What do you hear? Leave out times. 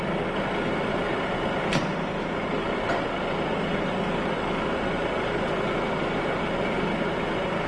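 Truck tractor's diesel engine idling steadily, with a few sharp clicks and knocks scattered through it as the trailer's air, electrical and ABS couplings are unhooked.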